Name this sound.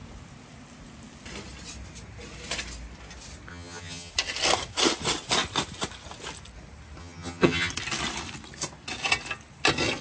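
clinking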